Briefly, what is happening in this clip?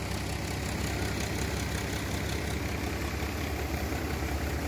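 Swaraj 744 FE tractor's three-cylinder diesel engine running steadily while it powers a wheat thresher, the thresher's drum and blower running with it in one continuous machine hum.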